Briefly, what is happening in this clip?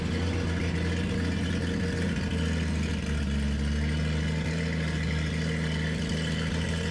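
1951 Dodge B-series truck's flathead six-cylinder engine running steadily as the truck is driven slowly.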